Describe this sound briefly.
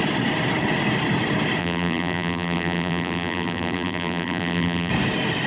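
Freight train's cars rolling steadily past on the track.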